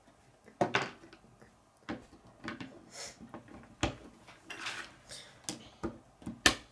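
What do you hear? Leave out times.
Plastic K'nex rods and connectors clicking and snapping together as a frame is built, with pieces knocking on a wooden tabletop. The clicks come in irregular clusters.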